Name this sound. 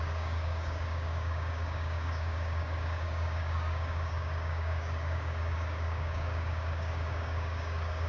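diesel train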